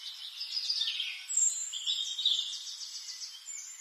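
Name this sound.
songbird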